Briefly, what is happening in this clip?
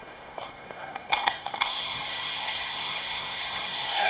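Radio giving out loud static hiss with crackles and clicks.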